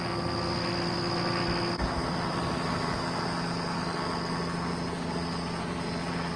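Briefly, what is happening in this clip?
Outdoor ambience: a steady low mechanical hum like an idling engine, with insects trilling steadily in a high pitch.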